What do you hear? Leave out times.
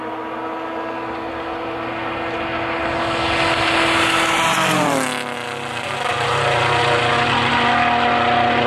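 Hyundai i20 WRC rally car, its 1.6-litre turbocharged four-cylinder engine held at steady high revs, growing louder as it approaches flat out.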